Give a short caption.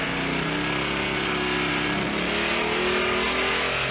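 Car engine running as the car drives, with steady road noise.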